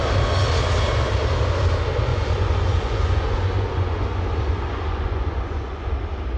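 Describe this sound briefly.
Jet airliner engines spooling up for takeoff.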